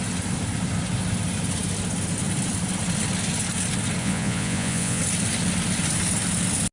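Kubota DC-95 rice combine harvester running while it cuts rice: a steady diesel engine drone with a constant hiss over it. The sound drops out for a split second near the end and then resumes.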